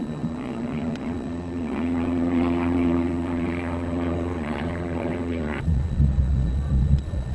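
A motor drones steadily on one pitch, swelling a little in the middle. About five and a half seconds in it cuts off abruptly and gives way to an uneven low rumble of wind on the microphone.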